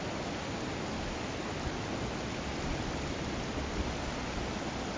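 Brown floodwater rushing over a low dam and through rapids in a steady rush of water noise, with an uneven low rumble underneath.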